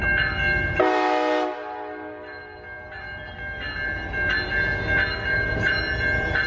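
Railroad grade-crossing warning bell ringing in a steady, regular beat throughout. Under it, the low rumble of the approaching passenger train stops abruptly about half a second in. A train horn then sounds and fades over the next two seconds.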